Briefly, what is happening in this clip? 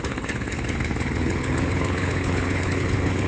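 Small gasoline engine of a red walk-behind lawn mower being pull-started: three short pulls that don't catch.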